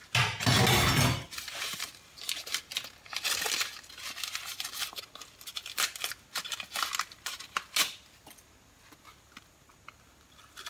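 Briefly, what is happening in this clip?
A paper tea-bag sachet being torn open.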